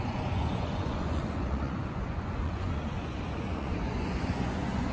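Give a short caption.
Road traffic on a suburban street.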